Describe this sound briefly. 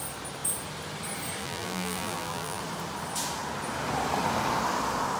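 A car driving past on a road.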